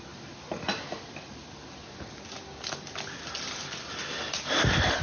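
Hands handling and opening a foil NBA Hoops trading-card pack: scattered soft clicks and crinkles, then a louder crinkling rustle about four and a half seconds in.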